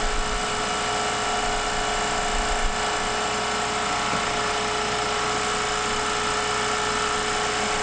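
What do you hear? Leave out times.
Vevor RR500 refrigerant recovery machine running steadily on its slow recovery setting, a constant mechanical hum with a steady whine, as it pumps refrigerant into the recovery tank.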